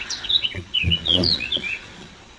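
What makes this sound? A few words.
bird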